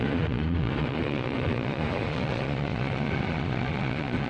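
Toyota Wigo idling, heard from inside the cabin as a steady low hum with a faint noise haze. A brief louder low thud about half a second in.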